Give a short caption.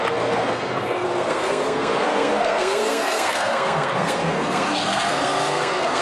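Drift cars' engines revving hard, their pitch rising and falling again and again, over the hiss and squeal of tyres sliding sideways through a corner.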